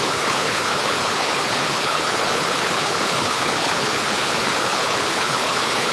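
Heavy rain pouring down steadily, an even, unbroken hiss of water.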